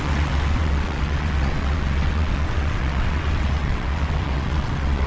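Steady rumble of road traffic, a continuous low noise with no distinct events.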